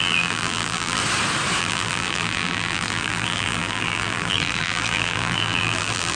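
Small birds chirping: a few short high calls a second or two apart, over a faint steady outdoor hiss.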